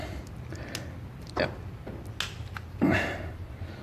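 Small flathead screwdriver tips clicking against a plastic wiring connector block as they pry at a plug's locking tabs, with a short scrape about three seconds in. The clicks are faint and irregular, and the plug has not yet released.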